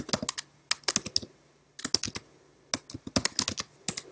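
Typing on a computer keyboard: quick runs of key clicks broken by a couple of short pauses.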